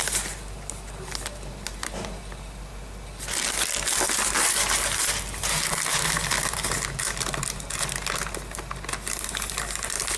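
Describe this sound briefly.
Plastic courier mailer bag crinkling and tearing as it is ripped open by hand.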